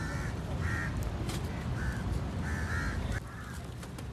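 Crows cawing, a string of short harsh calls repeated several times, over a low background rumble that drops off about three seconds in.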